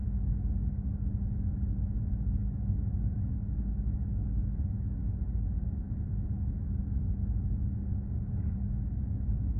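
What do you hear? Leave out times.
Steady low rumble and hum of a container ship under way at sea, holding at an even level throughout.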